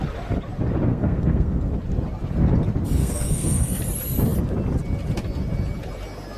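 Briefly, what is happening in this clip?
Wind buffeting the microphone in uneven gusts, a low rumbling noise.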